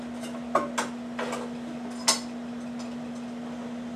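A few sharp clinks and knocks of cookware and utensils being handled and moved about on the stovetop and counter, the loudest a little after two seconds in, over a steady low hum.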